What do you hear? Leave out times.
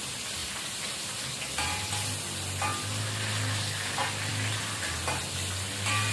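Sliced chayote sautéing in hot oil in a steel wok: a steady sizzle.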